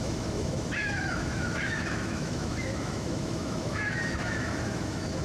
The "Centre de la nature de Boisbriand" is a small park along the Milles-Iles river where you can relax in nature watching and listening to birds, squirrels.
In this recording you can ear some ducks, gulls, Canada goose, and a Cooper Hawk couple sorry for the plane at the end :)
Enjoy !
Recorder: Zoom H2N with a homemade stereo microphone.